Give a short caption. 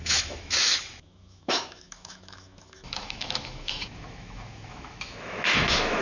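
Steel screws being turned into a vise's jaw plate with a hand screwdriver: a run of small, quick clicks and scrapes of the bit in the screw heads.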